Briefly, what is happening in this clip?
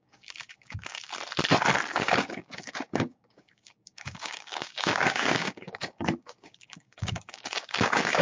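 Foil wrappers of Bowman Chrome football card packs being torn open and crinkled by hand, one pack after another.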